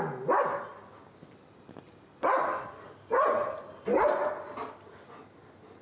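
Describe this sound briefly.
Golden retriever barking aggressively in repeated bouts of several barks each, with short pauses between bouts, aimed at monkeys to drive them off.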